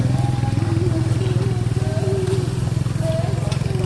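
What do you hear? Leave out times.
Water from a small waterfall splashing steadily into a river.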